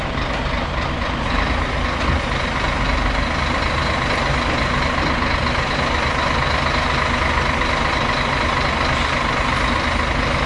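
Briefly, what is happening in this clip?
Truck-mounted loader crane running steadily, its truck engine's low noise overlaid by a faint steady whine while it holds a large figure on the hook.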